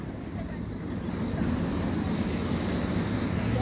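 City traffic noise: a steady low rumble of passing road vehicles with a low hum, slowly growing a little louder.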